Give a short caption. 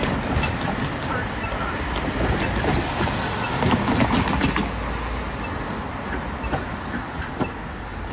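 Street traffic: cars driving past.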